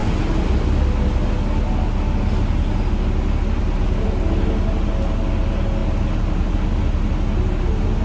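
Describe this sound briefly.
Double-decker bus's diesel engine running steadily right alongside: a constant low rumble with a hum of steady tones, over general street traffic.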